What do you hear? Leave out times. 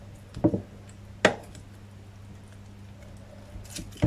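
Hands pulling and tearing at the head of a raw salmon to remove the gills: scattered wet squelches and a few sharp clicks.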